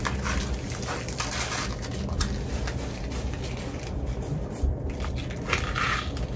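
Thin plastic film crinkling and tearing as it is peeled off a small pack of mints, in short irregular crackles.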